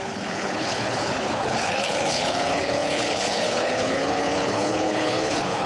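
Demolition derby car engine running loud and rough, its pitch slowly rising and falling as it revs, heard up close from a camera on the car's hood.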